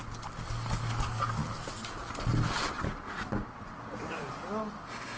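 Cardboard case of shrink-wrapped card boxes being handled and unpacked, with a few knocks as boxes are set down on the table, the loudest about two and a half seconds in.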